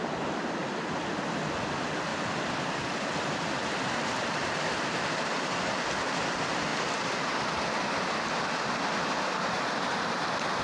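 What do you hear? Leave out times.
Kilchis River rushing over its bed, a steady hiss of water with no pauses.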